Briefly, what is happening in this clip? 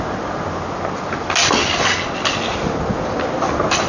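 Steel sparring rapier blades clashing and scraping against each other in quick clusters of sharp metallic clinks, with pauses between exchanges.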